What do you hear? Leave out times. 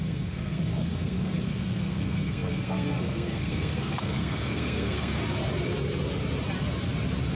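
Indistinct voices over a steady low rumble and hiss.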